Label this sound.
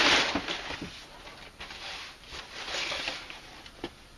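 handling noise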